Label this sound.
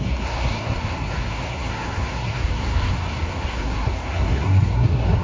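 fountain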